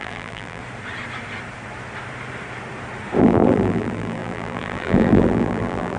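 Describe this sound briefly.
Water noise from a kayak during a bass fight.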